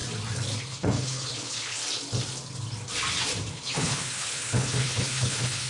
Soundscapes > Indoors
You can hear someone running a bath, that is, filling a bathtub with water. Microphones were placed in the hallway outside the bathroom to capture more ambient sound, and only one microphone was placed directly in the bathroom. This is the Single Track from the Mic that was directly in the Bathroom. However there are the other single tracks and a Mixed-Version although available.
drip, room, Bath, bathroom, liquid, water, roomtone